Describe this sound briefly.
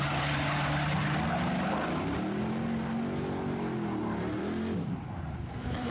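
A 12-valve Cummins inline-six diesel with compound turbochargers, swapped into a Ford F100, runs loudly.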